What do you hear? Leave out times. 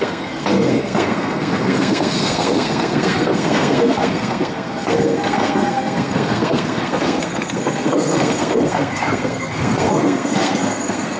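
Freight train tank wagons rolling past, their wheels clattering over rail joints.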